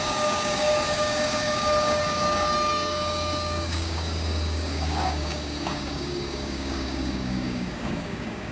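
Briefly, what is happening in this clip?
Renfe Class 447 electric multiple unit pulling into the platform and braking to a stop.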